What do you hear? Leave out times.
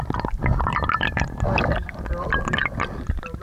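Water being poured into a tall glass, picked up by a contact microphone in the glass: faint, irregular crackling, clicks and gurgles.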